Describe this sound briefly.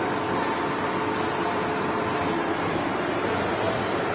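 1000 mm automatic knife grinding machine running.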